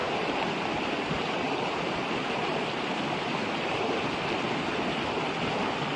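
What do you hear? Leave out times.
A shallow rocky stream: water rushing and splashing over a small cascade between stone ledges, a steady, even rush.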